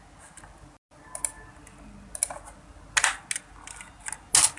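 A few separate keystrokes on a computer keyboard, typed slowly and spaced out, with two louder key clicks about three seconds in and near the end.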